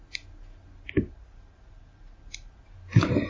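A few faint, sharp clicks spaced about a second apart, then a man's voice begins near the end.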